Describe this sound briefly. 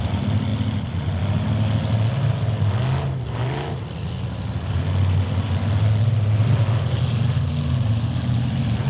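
Several demolition derby cars' engines running and revving hard together, rising and falling.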